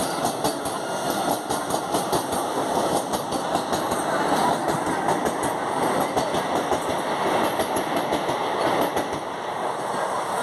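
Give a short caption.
Vande Bharat electric trainset rolling past close by, a steady rush of noise from the passing coaches with frequent clicks of wheels over rail joints.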